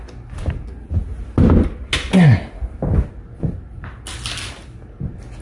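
Handling noise from a phone being moved around: scattered clicks, knocks and rustles, with a sharp thump about one and a half seconds in and a burst of rustling a little before the end.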